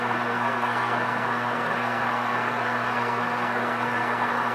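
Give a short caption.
PM1660 manual engine lathe running steadily at 275 RPM with a constant hum, as a 1 3/16-inch HSS Morse-taper drill is fed from the tailstock into a 6061 aluminum bushing blank.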